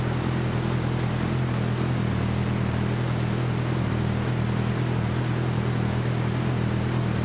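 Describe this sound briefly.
Motorcycle engine slowing down.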